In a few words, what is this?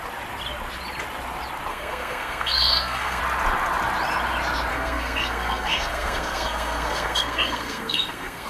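canary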